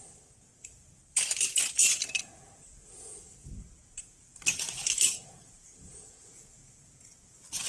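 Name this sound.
metal tubes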